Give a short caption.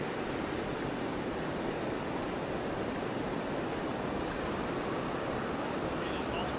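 Steady, even rushing of fast river water in the tailwater below a hydroelectric dam, holding at one level throughout.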